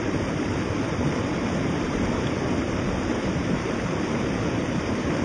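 A shallow stream rushing steadily over and around rocks.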